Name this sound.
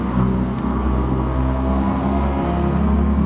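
bus engine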